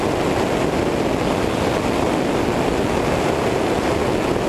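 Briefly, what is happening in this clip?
Steady rush of wind and airflow over a wing-mounted microphone on a Eurostar EV97 ultralight during touchdown and the landing roll, with the engine at idle underneath. The level stays even throughout.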